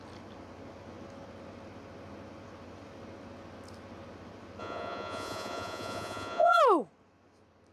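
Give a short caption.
A steady background hum.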